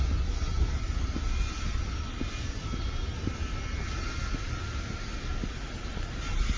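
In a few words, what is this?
engine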